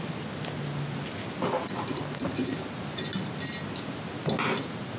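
Light metal clicks and clinks of valve collets being fitted into the groove of a valve stem on a Honda CD200 cylinder head, while a valve spring compressor holds the spring down; the clicks come irregularly, with a sharper one near the end.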